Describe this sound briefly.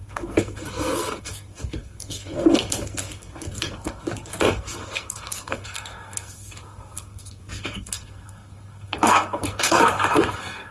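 Hands lifting leather-strapped wristwatches out of a presentation box: scattered rustles, light clicks and crinkles of the box insert, straps and plastic-wrapped swing tags.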